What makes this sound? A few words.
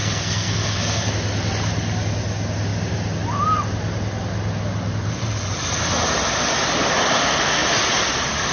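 ocean waves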